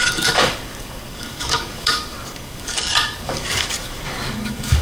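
Metal filling knife scraping and clicking against a cast iron gutter as fibreglass-reinforced body filler is worked into a hole: a scattered series of short scrapes and clicks, with a heavier knock near the end.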